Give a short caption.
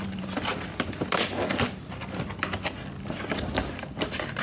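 Cardboard toy box being torn open by hand: irregular ripping and crinkling of thin card and paper.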